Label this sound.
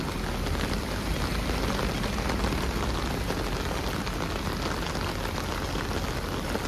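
rain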